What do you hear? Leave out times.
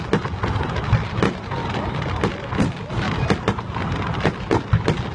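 Fireworks display.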